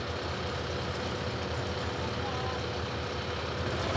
Soundscapes > Other
Hand-fed wood chipper start-up and chipping
Crew from Malamute Tree Services starts up a Bandit Intimidator 12XP hand-fed towable wood chipper and begins to feed it branches from a May tree at a residence in the Riverdale neighbourhood of Whitehorse, Yukon. The sound of a nail gun a block away is audible during the start-up. Chipper sound fades out at end. Recorded on handheld Zoom H2n in stereo on August 26, 2025.